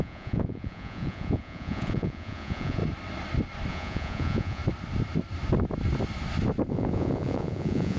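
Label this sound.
jet airliner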